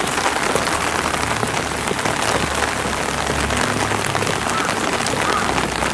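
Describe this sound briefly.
Steady rain falling on stone paving and gravel.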